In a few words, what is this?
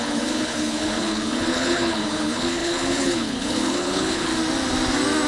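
quadcopter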